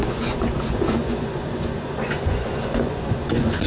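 One-handed trigger bar clamps being set and tightened on a wooden board: scattered light clicks and knocks, with two sharper clicks near the end.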